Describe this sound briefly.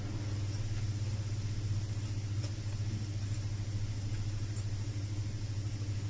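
A steady low hum throughout, with faint chewing and a few sharp mouth clicks of a person eating by hand.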